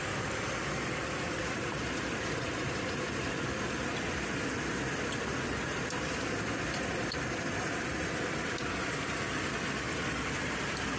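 Steady, even hiss of outdoor background noise, with a few faint sharp clicks about halfway through.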